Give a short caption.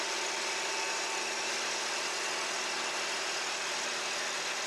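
Terra Gator 8133 self-propelled slurry applicator running steadily across the field.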